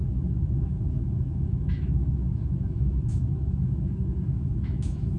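Steady low rumble of a running machine, with a few faint, short taps scattered through it.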